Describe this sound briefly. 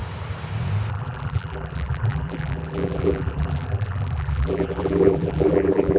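Wind buffeting the camera microphone in irregular gusts over a steady outdoor rushing background.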